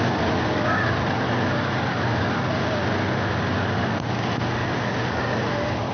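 Steady outdoor background noise, like distant traffic, with faint chirps or far-off voices, and two sharp clicks in quick succession about two-thirds of the way through.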